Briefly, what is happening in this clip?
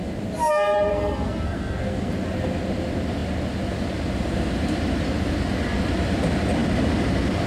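Vietnam Railways D19E diesel-electric locomotive arriving at a platform.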